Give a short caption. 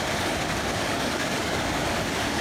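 Continuous heavy rain, a steady even hiss.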